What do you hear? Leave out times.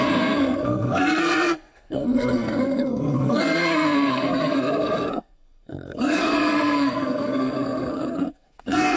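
Wild boar calls.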